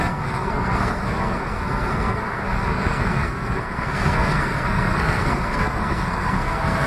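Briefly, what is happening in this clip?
Steady road and engine noise inside a moving car's cabin.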